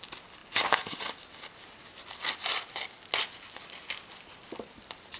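Yellow padded mailer envelope crinkling and crackling as it is handled and opened by hand, in irregular bursts with a few sharper, louder crackles.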